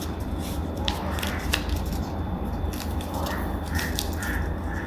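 A sheet of white paper folded and creased by hand, rustling and crinkling in short scattered crackles, over a steady low hum.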